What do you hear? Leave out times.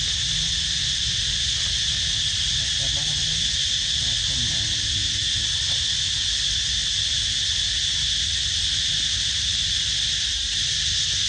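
Steady, high-pitched chorus of insects, with a low rumble underneath.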